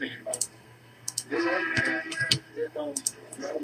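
A few scattered clicks from a computer mouse and keyboard, some in quick pairs, as a randomizer program is set up.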